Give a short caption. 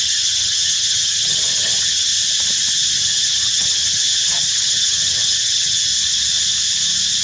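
Loud, steady, high-pitched insect chorus that drones on without a break, with a few faint short sounds scattered through it.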